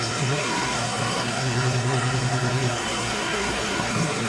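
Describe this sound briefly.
Tormach PCNC 1100 CNC mill roughing a deep pocket in aluminum with a half-inch end mill under flood coolant: a steady whine of spindle and cutting tones.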